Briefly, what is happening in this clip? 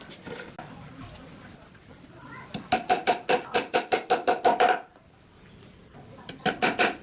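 Claw hammer driving nails through a pine shelf board into the upright beneath.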